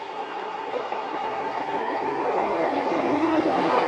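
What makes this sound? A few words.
train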